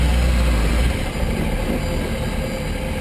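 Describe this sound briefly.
2006 Kawasaki ZX-6R 636's inline-four engine running steadily at low revs as the bike rolls slowly along.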